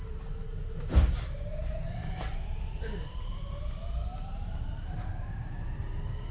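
JR 521 series train's Mitsubishi IGBT VVVF inverter and traction motors whining, several tones rising steadily in pitch as the train accelerates, over a low running rumble. A single loud thump about a second in.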